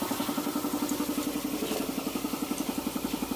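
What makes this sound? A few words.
engine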